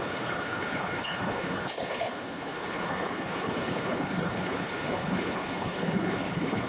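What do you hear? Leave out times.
Steady hum of a Scotchman hydraulic ironworker running, with a constant low drone and a high whine.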